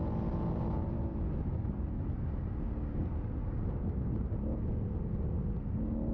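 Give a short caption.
2020 Ford Mustang GT's 5.0-litre V8 through its stock exhaust in sport mode, heard from beneath the car while driving.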